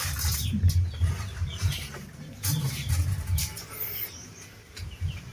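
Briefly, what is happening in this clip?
Banana leaves rustling and crackling as they are handled and folded around sticky rice, with scattered sharp crackles. A low uneven rumble runs underneath, and faint short bird chirps come through now and then.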